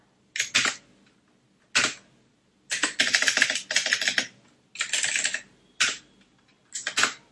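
Typing on a computer keyboard in short bursts of keystrokes with near-silent pauses between them, the longest run about two and a half to four and a half seconds in.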